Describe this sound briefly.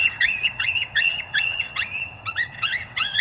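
A long, dense chorus of short, high animal calls, many overlapping in quick succession.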